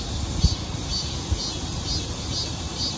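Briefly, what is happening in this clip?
Cicadas singing.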